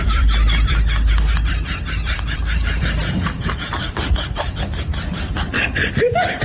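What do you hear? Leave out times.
Person laughing in a rapid run of short breathy snickers.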